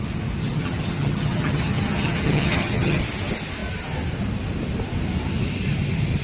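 Steam locomotive and its coaches pulling into the platform and rolling past at close range: a low rumble of wheels on rails, with a loud hiss about two and a half seconds in as the locomotive goes by.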